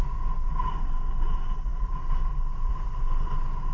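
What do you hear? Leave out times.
A 150 hp outboard motor running steadily at trolling speed, a low rumble with a steady whine, under wind and water noise.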